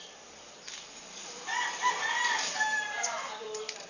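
A rooster crowing once, a drawn-out call of about two seconds starting before the middle and ending on a lower, falling note.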